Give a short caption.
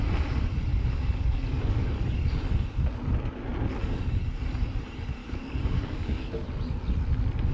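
Mountain bike riding down a dirt flow trail, heard from an action camera on the bike or rider: wind on the microphone and tyre rumble, broken by frequent clicks and rattles from bumps.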